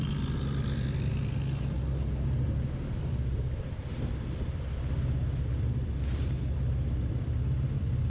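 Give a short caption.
Longtail boat engine running steadily under way, a loud low drone heard from on board, with water rushing along the hull.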